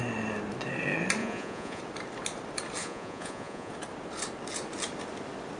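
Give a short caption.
Mostly near silence, broken by faint scattered clicks and taps of small screws and standoffs being handled and fitted to a keyboard plate and circuit board.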